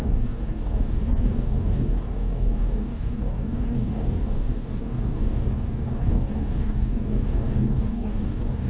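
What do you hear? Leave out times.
Steady road and engine rumble inside a Hyundai i30's cabin cruising on the highway, with tyre noise from a rough, wavy asphalt surface.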